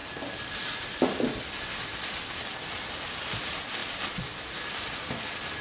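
Tissue paper crinkling and rustling as items are unwrapped by hand, with faint scattered ticks.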